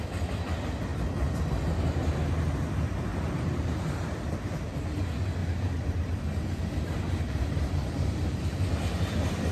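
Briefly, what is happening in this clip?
Freight train of hopper and covered hopper cars rolling past close by: a steady, loud rumble of steel wheels on the rails that swells and eases a little.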